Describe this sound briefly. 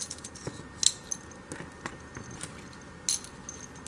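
Small metal parts and tools clinking and tapping at irregular intervals.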